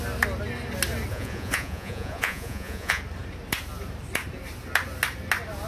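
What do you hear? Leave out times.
A boat's engine running with a steady low hum under indistinct voices.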